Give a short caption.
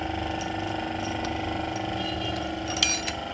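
Metal hand tools clinking against a Honda Civic engine.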